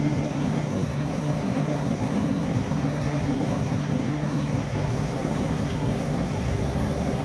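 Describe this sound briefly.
Metal lathe running steadily while a twist drill in the tailstock bores into the spinning steel workpiece: an even machine hum under a constant hiss.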